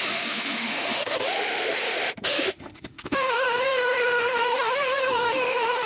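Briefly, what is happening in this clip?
Handheld grinder grinding steel, its motor whine drifting up and down in pitch as it bites, over a steady hiss of grinding. It stops abruptly several times, each time only for a moment.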